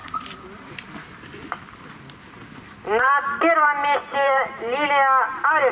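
Low background with a few faint clicks for about three seconds, then an announcer's voice, loud and clear, reading out the next placing.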